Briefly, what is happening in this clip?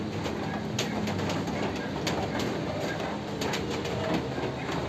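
Steady rain falling, with close drops tapping sharply and irregularly.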